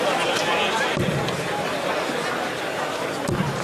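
Steel-tip darts striking a bristle dartboard: two sharp hits a little over two seconds apart, over the faint hum of a large hall with a crowd.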